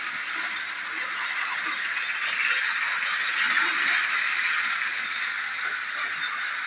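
Motorized toy train engine (a Gordon model) running on plastic track: the steady whir of its small battery motor and gears, with its wheels rattling along the track.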